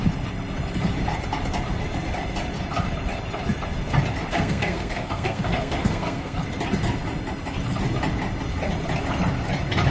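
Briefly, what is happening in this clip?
Empty freight flat wagons rolling past, their wheels clattering and clanking irregularly over the rails, with a ChME3 shunting diesel locomotive's engine running in the distance.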